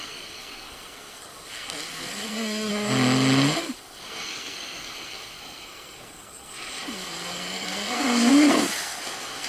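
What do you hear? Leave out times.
A person snoring: two long snores.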